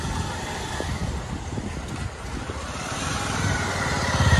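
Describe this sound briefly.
Road traffic noise.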